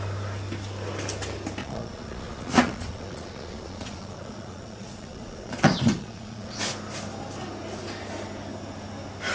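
A few short, light knocks and bumps of things being handled in a small room, the strongest a close pair about six seconds in, with a brief rustle near the end.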